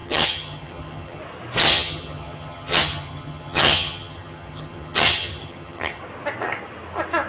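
Indian ringneck parrot knocking its beak against a metal curtain rod: five sharp taps about a second apart, then a few soft short chirps near the end.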